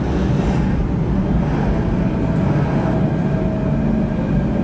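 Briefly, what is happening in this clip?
Steady cabin noise of an MTR Tung Chung line K-train electric multiple unit under way: a low running rumble with faint, steady tones over it.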